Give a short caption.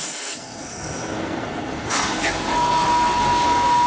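Pneumatic pulse hot-press bonding machine for phone-screen flex cables cycling.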